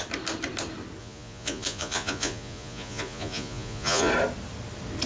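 Small metal clicks and clacks of a Wera quick-release bit adapter as its spring-loaded sleeve is pulled and the hex bit is worked out of it: two runs of quick, sharp clicks, then a brief rustle and one last click near the end. The sleeve has to be pulled back to release or insert the bit.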